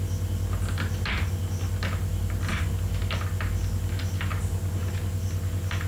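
Steady low hum with a dozen or so faint, irregular clicks of a computer mouse, one louder about a second in.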